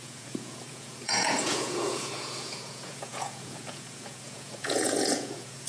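Red wine being slurped, with air drawn sharply through the mouthful about a second in, trailing off over a second. It is then spat into a metal spit cup in two short gushes near the end.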